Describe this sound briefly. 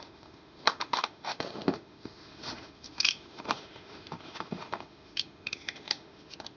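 A thin plastic drink bottle crinkling and crackling as it is handled and cut. Irregular sharp clicks and snips come throughout.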